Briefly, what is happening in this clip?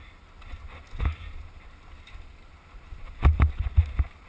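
Mountain bike descending a rocky dirt trail at speed: a steady low wind rumble on the microphone, broken by sharp knocks and clatter as the bike hits rocks and bumps.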